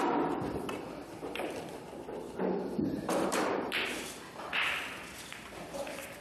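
A pool shot: the cue tip strikes the cue ball with a sharp knock, followed over the next few seconds by several fainter clacks and knocks as the billiard balls hit each other and the cushions.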